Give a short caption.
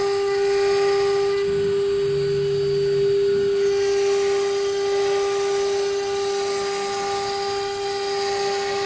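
Water-cooled spindle of a CNC wood router running at speed with a steady high whine, its bit engraving a pattern into an MDF board with a hiss of cutting.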